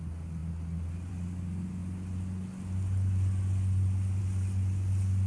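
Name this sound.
boat engine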